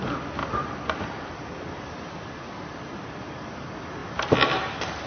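A sharp thud from a gymnastics springboard take-off, then a second, lighter knock about half a second later as the gymnast lands in a split on the balance beam. Both come near the end of an otherwise quiet stretch.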